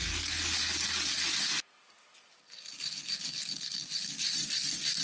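Raw onion being grated by hand on a ceramic grater dish, a steady rasping scrape. It breaks off for under a second a little over one and a half seconds in, then resumes.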